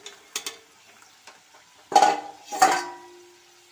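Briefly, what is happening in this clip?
Metal slotted spoon knocking and scraping against a metal kadai as fried goja are scooped out of hot oil to drain.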